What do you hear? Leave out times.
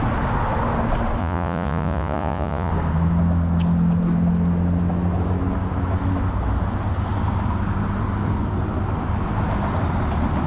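Road traffic on a city street heard from a moving bicycle: a steady rumble of passing cars.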